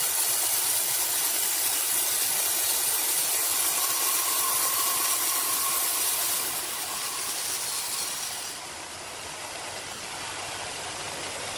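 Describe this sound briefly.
Horizontal band sawmill cutting through a large green ironwood log.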